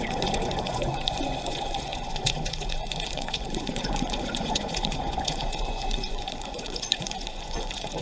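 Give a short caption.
Muffled underwater sound through a camera housing.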